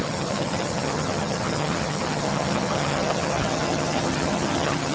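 Amrutha Falls, a waterfall, rushing steadily and loudly, an even sound of falling water with no break.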